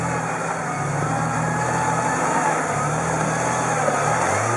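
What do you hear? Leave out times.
Jeep Wrangler engine revving as the Jeep crawls through deep mud ruts, its pitch rising and falling with the throttle.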